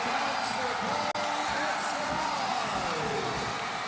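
Large arena crowd of basketball fans cheering and shouting, many voices together, loud and steady.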